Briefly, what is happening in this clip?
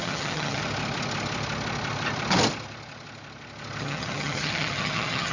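Diesel engine idling steadily, heard close.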